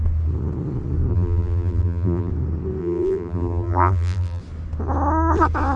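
Irritated white cat vocalising: a low wavering growl, a short rising cry about three and a half seconds in, then a drawn-out yowl near the end.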